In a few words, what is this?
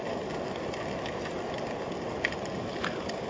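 gas stove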